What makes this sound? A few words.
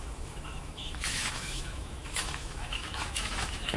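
camping chair frame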